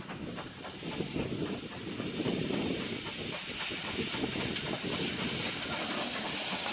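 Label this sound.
steam train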